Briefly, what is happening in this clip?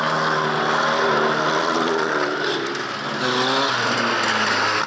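Old cars racing past on a loose dirt track, engines revving hard, their pitch climbing and dropping several times.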